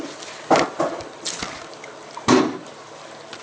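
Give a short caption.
Borax slime squelching as it is kneaded and pressed by hand on a table, in a few irregular wet bursts.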